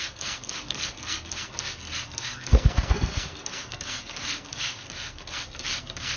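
Hand-pumped spray bottle squirting water in quick hissing bursts, about three or four a second, as an African grey parrot is misted for a bath. About two and a half seconds in, a short, loud burst of low fluttering as the wet parrot flaps and shakes its wings.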